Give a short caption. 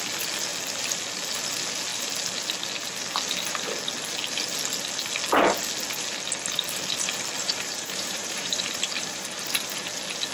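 Meat sizzling steadily as it fries in fat in a stainless steel pan on a gas stove.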